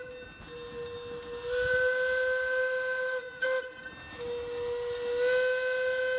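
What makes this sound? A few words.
crossing bell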